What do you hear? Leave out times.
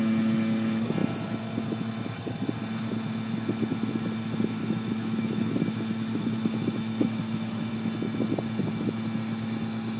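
Small CNC milling machine cutting an aluminium block with an end mill: a steady motor whine, with the sound of the cut.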